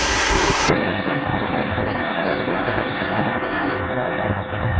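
Anar (flower-pot fountain firecracker) burning on the ground and spraying sparks with a loud, steady hiss. It turns duller about a second in.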